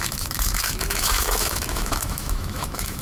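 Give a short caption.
Foil trading-card pack wrappers being torn open and crinkled by hand, in irregular bursts of rustling, with a few louder tears.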